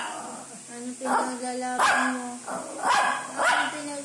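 A small Shih Tzu barking about five times in short, sharp barks, begging for bread.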